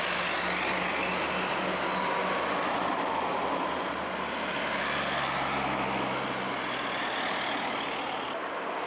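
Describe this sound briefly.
Road traffic passing: several vehicles go by one after another.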